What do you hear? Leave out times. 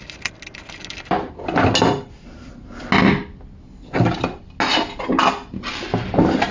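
A small screwdriver turning out the screw that holds a diecast model car to its mounting plate, with light metal clicks and scrapes.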